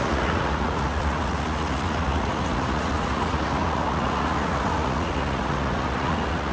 Soundscapes > Urban
City street noise after rain. Rush hour
Afternoon Saint-Petersburg traffic after rain at June 2025